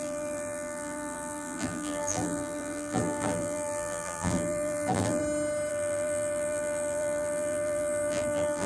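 Compacto Fox hydraulic wood-waste briquetting press running just after being switched on: a steady, loud motor-and-pump hum with a high whine over it, broken by a series of irregular clunks and knocks.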